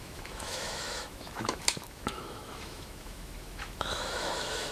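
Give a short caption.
Close-up eating sounds of two people eating rice and fried fish with their hands: chewing, biting and wet mouth clicks.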